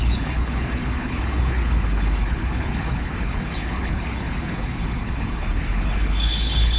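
Outdoor background noise: a steady low rumble with a hiss over it, and no barking.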